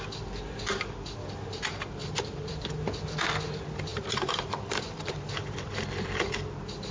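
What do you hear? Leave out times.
Irregular sharp clicks and taps of a screwdriver working out self-tapping screws from a circuit board inside a PTZ camera housing, with the small parts being handled.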